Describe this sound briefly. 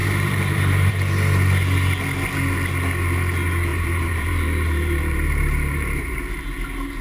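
Outboard motor of a small open fishing skiff running under way.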